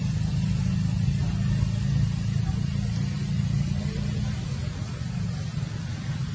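Low, steady rumble of a vehicle engine running at idle, easing slightly about two-thirds of the way through.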